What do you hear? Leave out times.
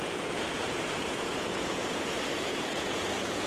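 Rain-swollen river gushing in spate, a steady rushing of fast water.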